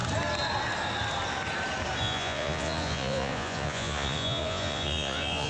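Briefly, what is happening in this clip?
Busy volleyball gym: voices and calls of players and onlookers in a large hall, with sneakers squeaking in short high chirps on the hardwood court and scattered thuds of volleyballs being hit and bounced.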